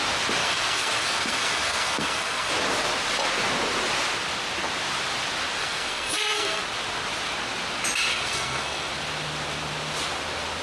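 Steel lifting chain clinking against the engine as the engine crane is let down and unhooked: a few separate metallic clinks over a steady hiss.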